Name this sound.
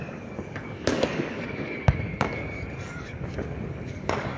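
fireworks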